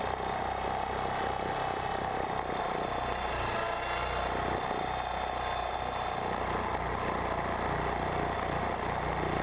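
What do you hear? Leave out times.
Motors and propellers of a radio-controlled multirotor in flight: a loud, steady buzzing whine whose pitch wavers slightly, heard from a camera mounted on its frame.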